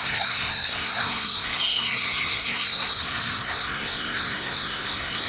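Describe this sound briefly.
Forest ambience: an insect trilling steadily in a fast, even pulse, with scattered short chirps over a soft hiss.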